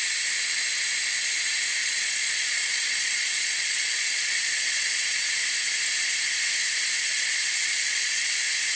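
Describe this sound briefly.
Compressed-air-driven venturi vacuum of an ARES 15027 cooling system refill kit hissing steadily as it exhausts through its muffler, pulling vacuum on a vehicle's cooling system. A loud, even, high hiss.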